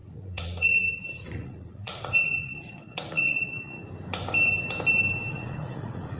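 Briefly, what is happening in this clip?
Keypad of a Hikvision fingerprint time attendance terminal being pressed: about five or six button clicks, each answered by a short high beep, as the menus are worked.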